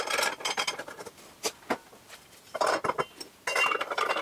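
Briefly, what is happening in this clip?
Steel strut channel and bolt hardware clinking, clattering and scraping in irregular bursts as the metal cross pieces are handled, set down on wooden boards and fitted over the bolts.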